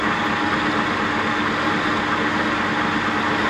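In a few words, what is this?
lathe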